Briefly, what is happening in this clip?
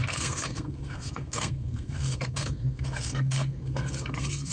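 Paper banknotes rustling and crinkling in short, irregular handling sounds as cash is picked out and sorted for stuffing into a budget envelope.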